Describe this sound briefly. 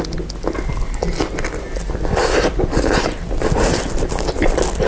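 Close-miked mouth sounds of a person biting into a Subway sub and chewing it: a string of small clicks and crunches, with slightly louder swells here and there.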